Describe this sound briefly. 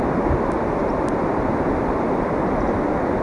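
Steady rushing of a fast, shallow river flowing over stones, with a low rumble underneath.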